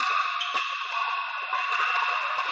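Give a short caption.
Pickleball paddles hitting a hollow plastic ball: sharp pops at irregular intervals, each echoing in a large indoor court hall, over a steady din of the hall.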